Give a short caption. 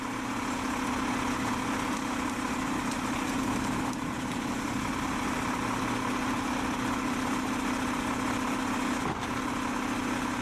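E-Z Pack rear-loader garbage truck's diesel engine running with a steady drone.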